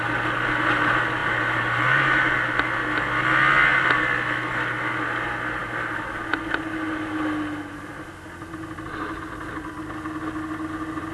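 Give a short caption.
1996 Arctic Cat Bearcat 340 snowmobile's two-stroke engine running steadily under way.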